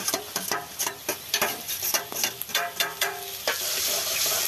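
Steel spoon scraping and tapping chopped onions off a steel plate into a pot of hot oil, a quick run of clicks, then the onions sizzling in the oil from nearly four seconds in.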